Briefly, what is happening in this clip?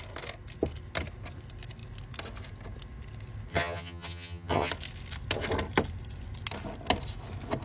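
Long acrylic nails and small hard candies clicking and tapping against a plastic drawer bottom as the candy is picked up: irregular sharp ticks.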